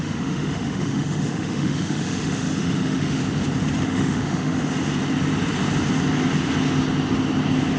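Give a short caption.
A Claas Lexion 670 combine harvester running under load while cutting spring barley: a steady drone of engine and threshing machinery that grows gradually louder as it comes closer.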